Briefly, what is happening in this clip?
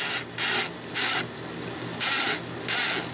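Cordless drill-driver running in short bursts at the screws of a soffit floodlight fixture, with clicks and knocks of handling in between, over a steady mechanical hum.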